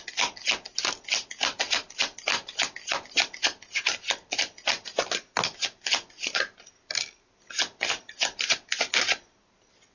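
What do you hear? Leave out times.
A tarot deck being shuffled by hand.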